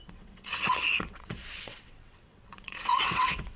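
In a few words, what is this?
paper rubbing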